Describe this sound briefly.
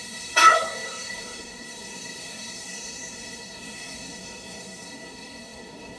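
Electric passenger train, led by an InterCity-liveried driving van trailer, moving slowly out of the station with a steady hum and faint high whine.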